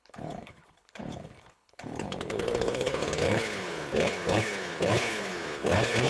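A chainsaw engine gives two short bursts, catches and runs about two seconds in, then is revved in repeated throttle blips, its pitch falling after each one.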